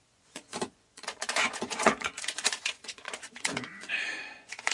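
Hands rummaging on a workbench: a quick, irregular run of light clicks and taps, with a short rustle about four seconds in as a DC-to-DC converter in a clear plastic bag is picked up.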